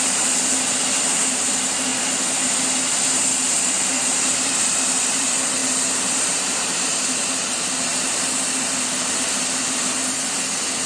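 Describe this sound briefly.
Steady hiss of compressed air leaking from the locomotive's UL valve, over a steady hum from the stationary locomotive. The leak has cut off the train's tractive effort.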